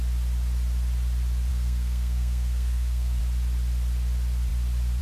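Steady low hum with a few faint higher overtones, unchanging throughout; no speech.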